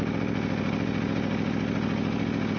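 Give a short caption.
Aprilia Tuono V4 1100 Factory's V4 engine idling steadily through its stock exhaust.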